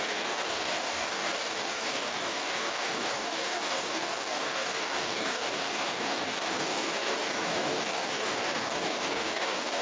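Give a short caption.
RYOBI 758P eight-colour offset press running in production: a loud, steady mechanical rush with a faint hum running through it.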